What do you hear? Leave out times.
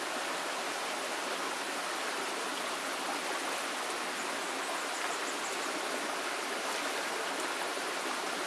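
Shallow stream running steadily.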